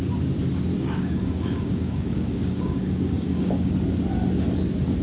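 Steady high-pitched insect drone with two short rising chirps, one about a second in and one near the end, over low background noise.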